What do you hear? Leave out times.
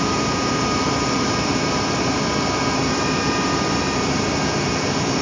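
Truck-mounted ANFO auger unit running off the truck's PTO and hydraulic system: a steady, loud mechanical drone with several constant whining tones laid over it.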